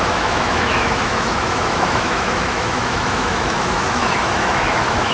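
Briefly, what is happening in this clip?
Honeybees buzzing steadily in a dense mass around an opened hive.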